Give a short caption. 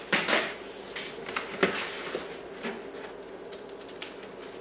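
A shoulder strap being threaded through a 3-bar slide buckle by hand: rustling of the strap and light clicks and knocks of the buckle.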